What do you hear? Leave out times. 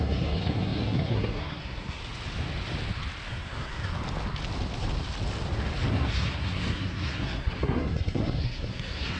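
Wind buffeting a GoPro's microphone while skiing downhill, a loud, steady rush with heavy low rumble, mixed with skis hissing and scraping over packed snow.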